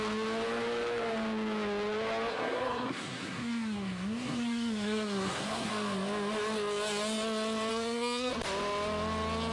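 Small rally hatchback engines held at high revs through tight corners, one car after another: a Peugeot 106 first, then a Fiat Seicento. The engine note stays high and strained with brief dips as the drivers lift, and it changes abruptly about a third of the way in and again near the end as one car gives way to the next.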